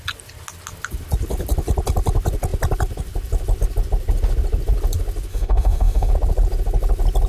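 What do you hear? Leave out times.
Fluffy pom-pom brush and makeup brush swept rapidly over a microphone grille close up, a dense rustling scratch with a heavy low rumble.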